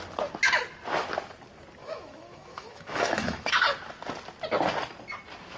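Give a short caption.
Infant long-tailed macaque giving a series of short, high-pitched cries, some falling in pitch, several times.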